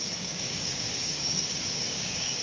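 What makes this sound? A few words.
insects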